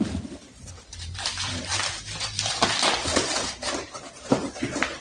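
Crumpled packing paper and cardboard crinkling and rustling as paper balls are stuffed into a cardboard box, in a run of irregular crackles.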